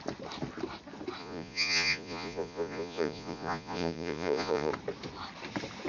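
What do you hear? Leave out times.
Ducks and geese feeding from a trough: quick irregular clicks and dabbling from their bills.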